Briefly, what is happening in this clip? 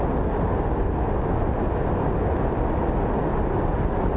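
Steady road and wind noise of a vehicle driving along a highway, an even rushing sound that does not change.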